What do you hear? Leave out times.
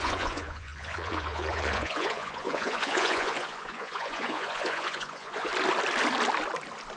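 Someone wading through a shallow, flowing creek.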